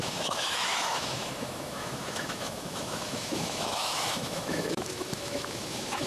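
A horse blowing out through its nostrils twice, two short breathy snorts about three seconds apart, with faint soft steps and small clicks between them.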